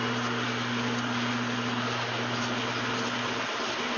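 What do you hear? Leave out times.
Vertical bandsaw running with a steady hum while a copper radiator core is fed into the blade to cut it shorter.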